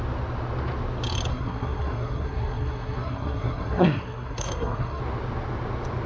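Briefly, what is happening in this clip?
Lock-nut spanner wrenches working the inner and outer rear axle lock nuts of a Honda 400EX ATV against each other.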